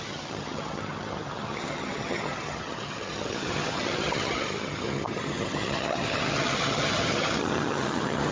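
Small waves breaking and washing onto a sandy beach, with some wind. The wash swells louder about seven seconds in.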